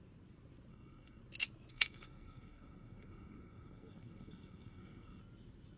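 Two sharp clicks about half a second apart, a little under one and a half seconds in: bamboo slats of a fish-trap grate knocking together as they are set by hand. A steady high insect trill runs underneath.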